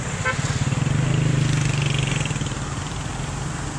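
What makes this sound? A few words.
vehicle engine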